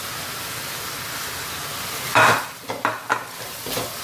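Coconut-milk adobo sauce sizzling steadily in a wok while a utensil scoops cooked chicken livers out. A little past halfway comes one loud clack of utensil on cookware, then a few lighter clicks and scrapes.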